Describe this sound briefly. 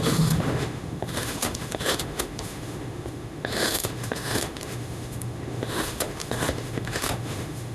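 Hand chisel cutting into a basswood block: a series of short, sharp cracks and snaps as the blade bites and chips break off.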